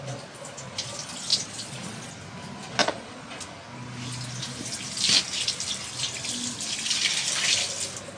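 Portable cassette toilet being emptied through its spout into a stainless steel disposal sink: waste liquid pouring and splashing into the basin, heavier in the second half. A couple of sharp knocks come early, about a second and a half apart.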